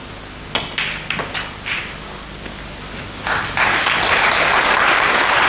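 A snooker shot: a sharp click as the cue tip strikes the cue ball, a louder clack as it hits the object ball a moment later, then a few lighter knocks as the balls run on. About two and a half seconds after the shot the audience starts applauding, the applause swelling and carrying on.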